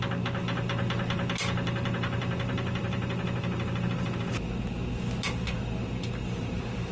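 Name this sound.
hum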